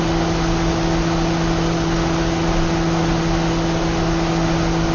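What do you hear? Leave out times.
Steady electrical hum, a low tone with its octave, over a constant hiss.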